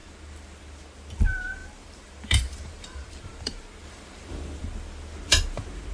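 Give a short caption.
Steel spoon and stainless steel plates and bowls clinking several times as curry is served and eaten by hand.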